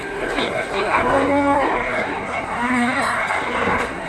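A cow mooing: one long moo beginning about a second in, then a shorter, lower moo about three seconds in.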